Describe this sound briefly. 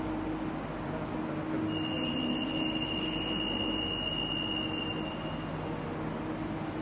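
Metro train standing at an underground platform, its equipment giving a steady hum under the station's background noise.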